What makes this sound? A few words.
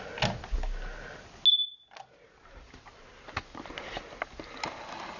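carbon monoxide alarm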